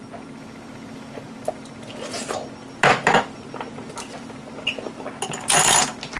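Porcelain soup spoon clinking down on a china plate: two sharp clinks about three seconds in, after a few light scrapes and taps. Near the end, a louder short clatter as red chopsticks are set down against the plate. A low steady hum runs underneath.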